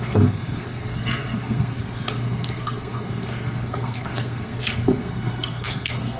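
A person eating into a close microphone: quiet chewing and mouth clicks, with a knock of fork, plate or bottle at the very start and another just under half a second in.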